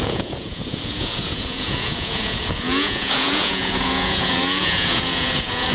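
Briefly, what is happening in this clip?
Yamaha 700 triple snowmobile's three-cylinder two-stroke engine under way, its pitch climbing and falling again and again as the throttle is opened and eased off.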